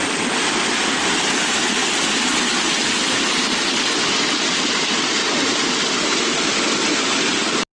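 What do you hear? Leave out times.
Creek water running over rock ledges: a steady rushing.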